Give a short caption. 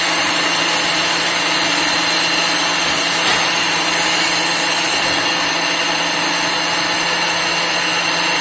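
CNC lathe turning a velocity-stack trumpet from metal bar stock: steady machine running and cutting noise with a constant hum.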